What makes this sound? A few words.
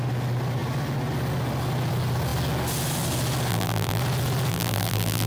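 passenger train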